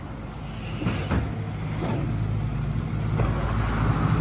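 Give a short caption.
Diesel automated side-loader garbage truck at work: the engine revs as the side arm lifts and dumps carts.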